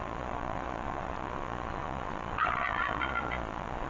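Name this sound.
turkey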